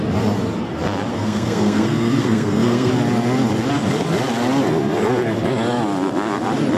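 Sidecar motocross outfits' engines racing past, revving hard with the pitch rising and falling as the riders open and close the throttle through the corners.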